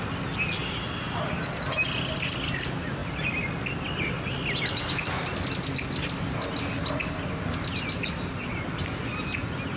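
Birds chirping and calling, with quick trills about one and a half and four and a half seconds in, over a steady high-pitched insect drone and a low background rumble.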